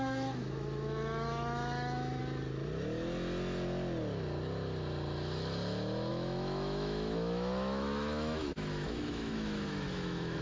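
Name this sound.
motorcycle engine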